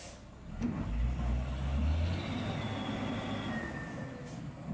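Mitsubishi Fuso heavy truck's diesel engine revving hard under load as it struggles to climb the ramp, with a short air hiss at the start and again near the end. A high squeal, dropping slightly in pitch, cuts through in the middle.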